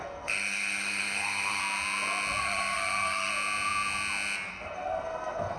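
Ice hockey arena's end-of-game horn sounding one long, steady, buzzing blast of about four seconds. It starts and stops abruptly, signalling that the third period has run out.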